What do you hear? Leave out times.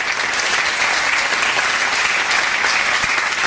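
Theatre audience applauding a curtain call.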